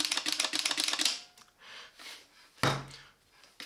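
Rapid run of sharp plastic clicks from the Parkside PFS 450 B1 HVLP spray gun being worked in the hands, stopping just over a second in. A single dull thump near three seconds in as the gun is moved.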